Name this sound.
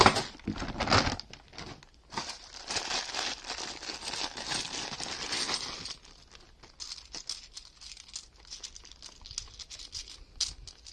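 coin bag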